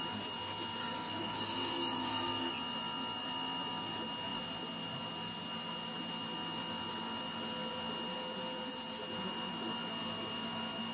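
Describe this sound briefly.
Ryobi electric pressure washer running steadily, a constant high whine over the hiss of the spray striking concrete.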